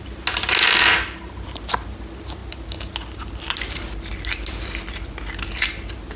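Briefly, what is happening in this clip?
Sparse sticky clicks and crackles of clear slime squeezed and pulled apart by hand, along with the handling of a plastic slime tub.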